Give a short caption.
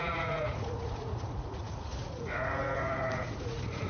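Sheep bleating.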